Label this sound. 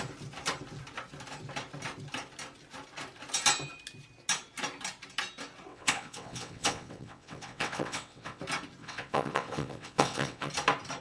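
computer case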